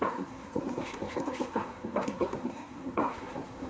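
Metal palette knife scraping and tapping against a paper plate while mixing thick acrylic paint, in irregular short strokes, the sharpest about two and a half seconds in.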